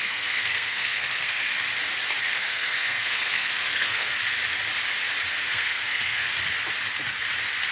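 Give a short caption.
Model train running on its track.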